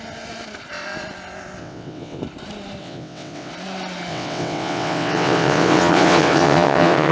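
Peugeot 208 R2 rally car's 1.6-litre four-cylinder engine at full throttle, approaching at speed on gravel and growing steadily louder, with a brief dip in revs about six and a half seconds in before it pulls hard again and is loudest at the end as it reaches the camera.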